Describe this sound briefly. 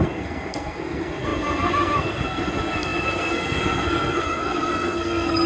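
Siemens Desiro class 460 electric multiple unit passing close by.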